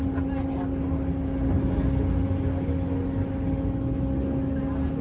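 A vehicle's steady engine drone: a constant low hum with a rumble beneath, unchanging throughout.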